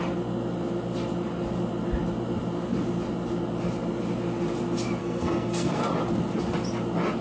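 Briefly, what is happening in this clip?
Steady low room hum with a few scattered knocks and clicks.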